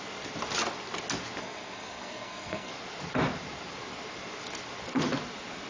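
A kitten pouncing and landing on a rug and wooden floor while it plays: a few light knocks about a second in, then two sharp thumps, the loudest about three and a half seconds in and another near five seconds.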